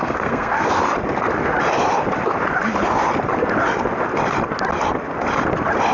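Paddle blades of a K1 racing kayak dipping and pulling through river water in steady alternating strokes, with water splashing and rushing along the hull. Wind buffets the helmet-mounted camera's microphone.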